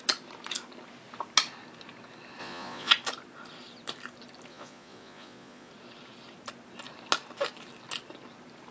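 Close-up chewing of smoked barbecue rib meat eaten by hand, with scattered sharp wet mouth clicks and smacks. The clicks come in irregular clusters, with a quieter stretch of soft chewing in the middle.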